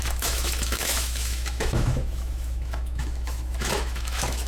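Cardboard trading-card box being torn open and its flaps pulled back, with rustling and scraping of cardboard and one sharp click about one and a half seconds in.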